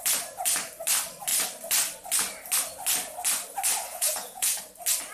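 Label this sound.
jump rope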